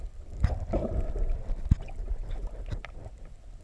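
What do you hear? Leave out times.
Water sloshing, gurgling and bubbling around an underwater camera, with a low rumble and scattered clicks and knocks as the diver moves.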